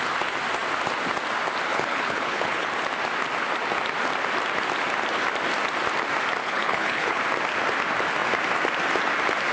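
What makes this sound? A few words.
applause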